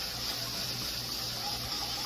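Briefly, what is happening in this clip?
Wire whisk scraping steadily around a skillet while cold water is poured slowly into a hot flour roux for brown gravy, the pan hissing and sizzling. One sharp knock late on.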